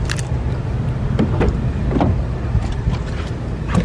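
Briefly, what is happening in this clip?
Footsteps and clicks of someone walking up to a car and opening its door over steady outdoor rumble.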